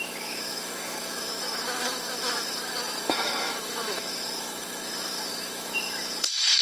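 Insects buzzing in high pulses about once a second. About 6.5 s in, a single sharp crack of a .243 rifle shot, followed by a short fading echo.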